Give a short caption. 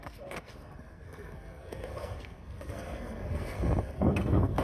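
Skateboard wheels rolling on concrete in a low, continuous rumble that swells and fades as the boards pass, with sharp clacks of a board hitting the ground now and then.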